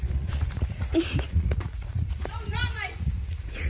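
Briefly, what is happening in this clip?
Footsteps crunching over dry dirt and brush, with a low rumble on the microphone.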